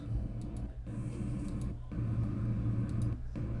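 Steady low hum and faint noise from a recording played back on a computer, cutting out briefly three times as the playback is skipped ahead, with a few faint clicks.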